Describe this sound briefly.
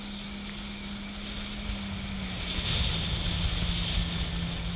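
Jet ski engine running under way, its tone holding steady and stepping up and down a few times as the throttle changes, over rushing water and wind on the microphone.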